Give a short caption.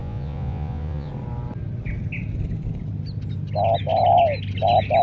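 Spotted dove cooing.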